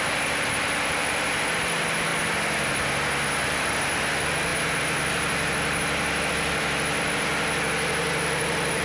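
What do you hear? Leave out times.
Fishing boat's inboard diesel engine running steadily, heard up close inside the engine room, with a steady high whine above the engine.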